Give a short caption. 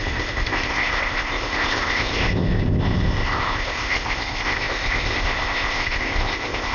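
Snow blades scraping and sliding over hard-packed, tracked snow on a downhill run, with wind rushing over the action-camera microphone.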